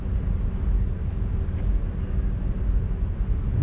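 Steady low wind rumble on a roof-mounted camera's microphone, over road and traffic noise from cars creeping along in slow traffic.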